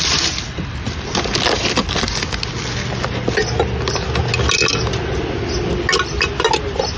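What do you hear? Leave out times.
Yard-sale finds being handled in a tote bag.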